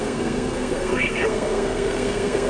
Vyšné Nemecké, Slovakia - Crossing into Ukraine
Waiting at the Slovak-Ukrainian border with a guy from Uzhhorod. Binaural recording.